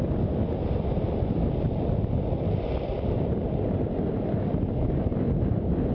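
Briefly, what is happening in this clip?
Wind rushing over a helmet-mounted camera's microphone at speed during a downhill skateboard run: a loud, steady low rumble.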